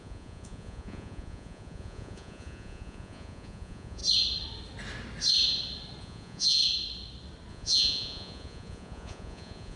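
Four loud, high chirps a little over a second apart, each sweeping down in pitch, over faint room hum.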